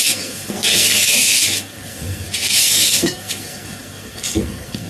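A sheet of drawing paper sliding and being turned on the tabletop: three rubbing swishes, each under a second, followed by a couple of light taps near the end.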